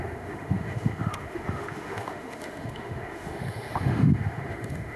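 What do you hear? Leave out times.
Water splashing and lapping around a kayak as it is paddled, with scattered small drips and clicks.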